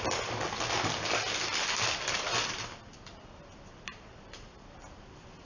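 Rustling and crackling of stamps and cards being handled for about three seconds, then only a few faint taps.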